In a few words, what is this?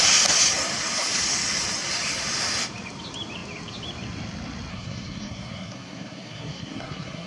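truck air brake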